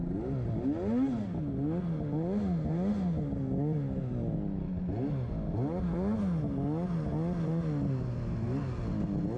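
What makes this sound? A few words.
snowmobile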